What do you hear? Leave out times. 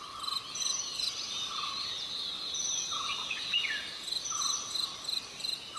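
Forest ambience of insects chirping in steady, evenly repeating pulses at several pitches. A few short descending bird calls come now and then.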